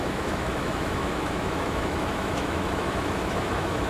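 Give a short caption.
Steady, even vehicle rumble, strongest in the low range.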